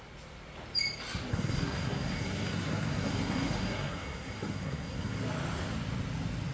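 A motorcycle engine comes on with a click about a second in and keeps running steadily.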